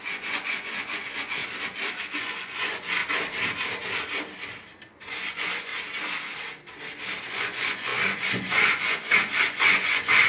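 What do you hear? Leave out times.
Steel wool scourer scrubbing the inside of a countertop oven in rapid back-and-forth strokes, with a few short pauses.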